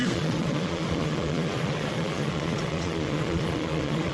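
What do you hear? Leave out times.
Steady low hum throughout.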